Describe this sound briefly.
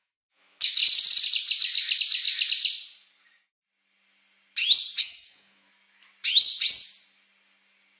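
Female blue-masked leafbird (cucak kinoi) calling.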